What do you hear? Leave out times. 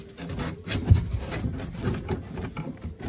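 Gloved hands pressing, patting and rubbing a glued carpet panel down onto a car's rear wheel well: irregular soft thumps and rustling of carpet.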